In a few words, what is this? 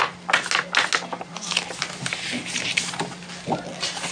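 book page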